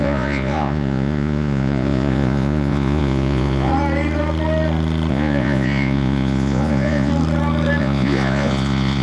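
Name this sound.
tractor engine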